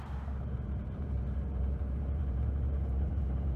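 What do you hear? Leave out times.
City street traffic on a bridge: a city bus and cars going by.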